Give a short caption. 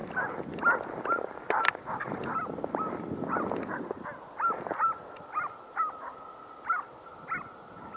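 Estonian hounds baying on a hare's trail, a run of repeated yelping calls.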